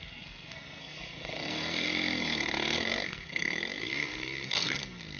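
Motocross bike engines revving hard, their pitch wavering up and down. About three and a half seconds in, a bike close by rises and then falls in pitch. A sharp knock about four and a half seconds in is the loudest sound.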